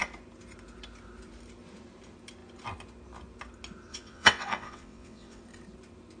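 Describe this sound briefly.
Steel table knife clinking and scraping against a ceramic plate and a roasted marrow bone while scooping out the marrow.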